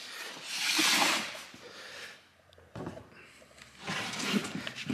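Rustling of a cloth jacket against the camera as it is carried, then rustling and a few light plastic clicks as the carry handle of a car battery is lifted.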